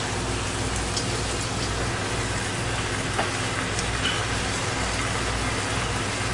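Pork butt steaks sizzling in oil in a skillet on high heat, a steady hiss as the pan juices cook off, with a few light ticks and pops. A low steady hum runs underneath.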